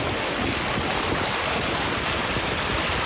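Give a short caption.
Sea water washing and lapping against a rocky shoreline, a steady rush of water.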